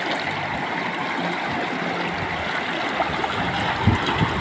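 Shallow rocky river flowing steadily over rapids, with a few low thumps near the end.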